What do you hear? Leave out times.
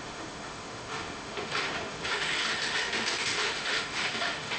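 Multi-pin round connector of a laser's data cable being pushed into its socket and its threaded locking ring screwed down by hand.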